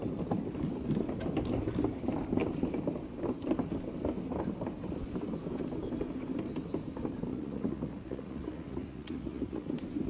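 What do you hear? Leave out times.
Mountain bike tyres rolling over the wooden planks of a suspension footbridge, a steady rumble with a dense run of knocks and rattles as the loose deck boards clatter under the wheels.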